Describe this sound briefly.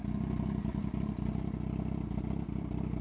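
Yamaha YZF-R6S 600 cc inline-four sport bike idling through an RLS stainless shorty slip-on exhaust.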